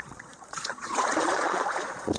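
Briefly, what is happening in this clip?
Canoe paddle strokes.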